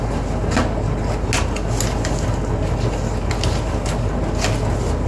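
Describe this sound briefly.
Bosch front-loading washing machine running a 90 °C drum-cleaning wash: water sloshing in the turning drum against the door glass, over a low steady hum. Irregular sharp clicks and splashes come through.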